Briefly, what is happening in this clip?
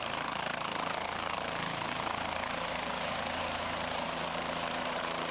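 Helicopter flying overhead, its rotor and turbine noise steady.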